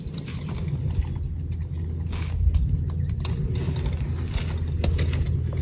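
Light clicking and small metal jingles of saddle tack being handled while a western saddle is cinched up, over a low steady rumble.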